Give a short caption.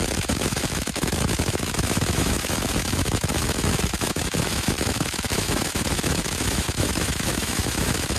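Consumer ground firework fountain burning: a steady rush of spraying sparks full of crackling pops.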